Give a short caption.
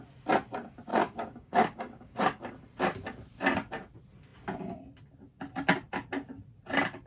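Dressmaker's shears cutting through fabric.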